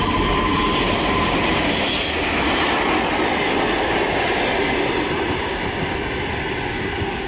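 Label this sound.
passenger train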